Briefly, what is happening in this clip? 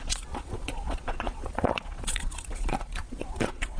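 Close-miked mouth sounds of eating raw tiger shrimp in chili oil: wet biting and chewing, a dense, irregular run of sticky clicks and smacks.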